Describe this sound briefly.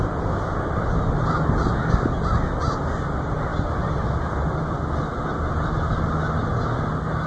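A large flock of crows in flight, many cawing at once, with the calls overlapping into a steady din.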